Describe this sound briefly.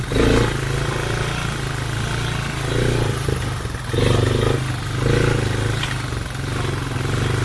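Motorbike engine running while being ridden, its note swelling and easing off several times as the throttle changes.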